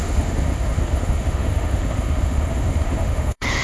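Low, steady rumble inside the cabin of a parked 2022 Hyundai Kona, cut off for an instant near the end.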